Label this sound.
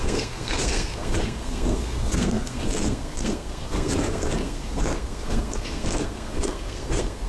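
footsteps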